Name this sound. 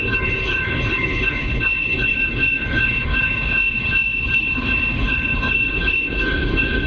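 crossing bell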